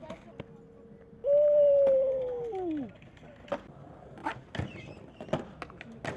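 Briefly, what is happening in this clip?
Skateboards on concrete: wheels rolling, repeated sharp clacks of tails popping and boards landing, and trucks grinding along concrete ledges and a curb.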